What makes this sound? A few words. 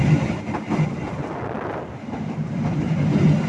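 train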